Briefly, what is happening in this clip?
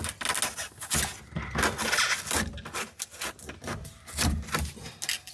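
A hand blade scraping and cutting at an old, cracked truck dash pad: an irregular run of scratches and crackles.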